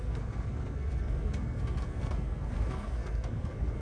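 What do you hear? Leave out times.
Solaris Urbino 18 articulated city bus under way, heard from the driver's position: a steady low engine and road rumble, with occasional light clicks and rattles.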